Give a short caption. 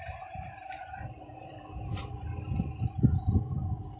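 Birds chirping in short calls several times in the open farmland, over a low, uneven rumble.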